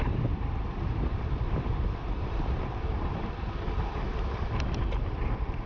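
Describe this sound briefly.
Steady wind rush on the microphone of a camera on a road bike descending at about 47 km/h, loudest in the low range, with a few brief clicks or rattles.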